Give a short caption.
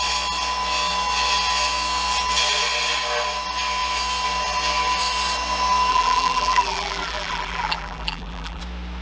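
Variable-speed wood lathe running with a steady whine while the cedar spindle spins.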